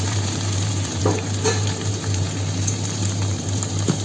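Chopped onions sizzling in hot mustard oil in a steel pan, fried to light brown, with a spatula stirring them and clicking against the pan a few times.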